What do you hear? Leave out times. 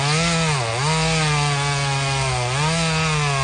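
Two-stroke chainsaw cutting pecan wood at high revs. Its engine pitch sags and recovers again and again as the chain works through the cut.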